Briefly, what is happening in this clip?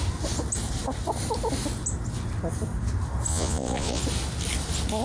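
A flock of chickens clucking in short, scattered bursts as they forage, with frequent small clicks and rustles of scratching and pecking in straw.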